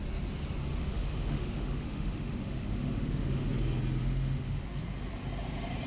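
Steady low rumble of a motor vehicle engine running, with a deeper hum that strengthens for a second or so around three to four seconds in.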